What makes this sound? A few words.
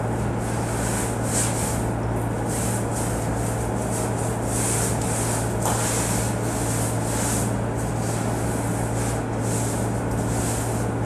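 floor brush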